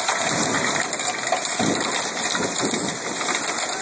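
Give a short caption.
Hail falling, a dense, steady stream of small clicks and ticks.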